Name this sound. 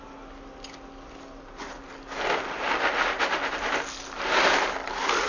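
cereal box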